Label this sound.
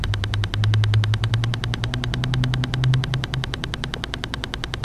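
click track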